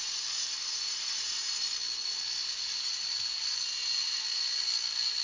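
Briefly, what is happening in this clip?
Handheld angle grinder running continuously with a steady high whine as its disc cuts into a plastered masonry wall, cutting out painted mural fragments so they can be removed.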